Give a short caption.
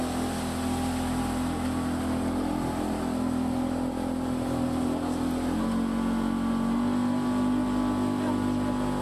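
SJX jet boat's engine heard from inside the cabin, running at a steady low speed.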